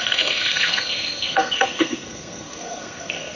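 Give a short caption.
Forest ambience: a steady high-pitched insect hum, with repeated stretches of rasping, rapidly pulsing noise and a few sharp clicks.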